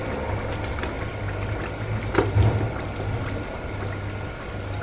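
Eggs frying in a pan, a soft steady sizzle over a low hum, with a few small clicks as a knife notches a wurstel.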